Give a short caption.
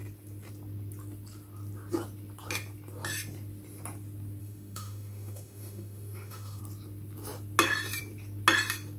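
Cutlery clinking and scraping on dishes while food is eaten, with some chewing. The clinks come in scattered short strokes.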